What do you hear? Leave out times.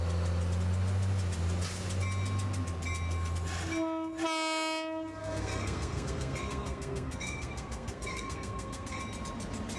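A truck engine rumbles past.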